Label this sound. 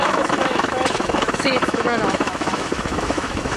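geyser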